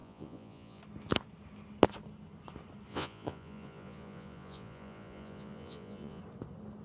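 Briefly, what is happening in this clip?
Steady high-pitched insect chorus, such as crickets, with a dozen or so sharp clicks and knocks scattered through.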